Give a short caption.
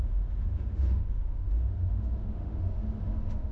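Steady low rumble of a log truck's engine and road noise.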